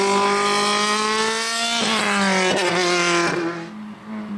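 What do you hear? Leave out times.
Race car engines running hard, one car after another: a steady high engine note.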